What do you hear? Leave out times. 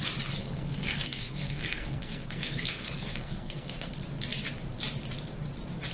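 Aluminium foil being crumpled and squeezed by hand onto a wire sculpture armature.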